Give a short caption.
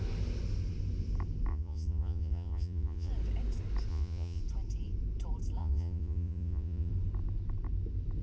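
Road noise heard inside a moving car on a wet road: a steady low rumble of engine and tyres.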